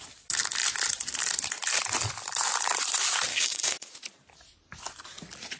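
Foil Pokémon booster pack wrapper being torn open and crinkled, a dense crackle lasting about three and a half seconds, then fading to faint handling sounds.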